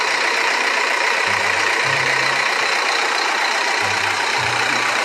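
A JCB backhoe loader's diesel engine runs steadily while the machine works, loading a dump truck. A low drone rises and falls in pitch about every two and a half seconds.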